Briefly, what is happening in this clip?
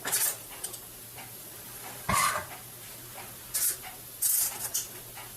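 Metal batter scoop scraping and tapping while muffin batter is portioned into a tin: scattered light clicks and short scrapes.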